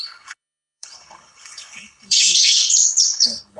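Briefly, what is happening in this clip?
High-pitched chirping calls.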